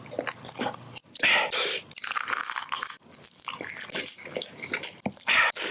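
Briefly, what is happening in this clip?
Close-miked biting and chewing of soft candy: wet mouth sounds and crisp bites in irregular bursts.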